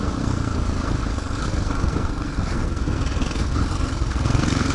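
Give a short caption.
KTM 500 EXC-F single-cylinder four-stroke dirt bike engine running on the move, its pitch rising and falling with throttle and gear changes.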